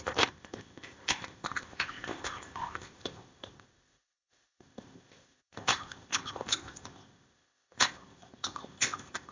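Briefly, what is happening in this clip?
Someone biting and chewing fruit-filled wax candy, whose pliable wax shell gives soft crunches and mouth sounds in irregular clusters with short pauses between.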